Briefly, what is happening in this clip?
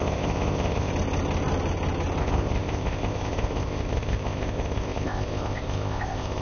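Sonalika DI 42 RX tractor's diesel engine idling steadily with an even low rumble.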